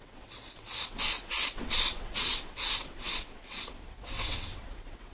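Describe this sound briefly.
Hot soldering iron tip wiped back and forth across the wet cleaning sponge of a Parkside PLSD 48 A1 soldering station, hissing with each of about ten quick strokes. Later the iron clicks and rattles as it is set back into its stand.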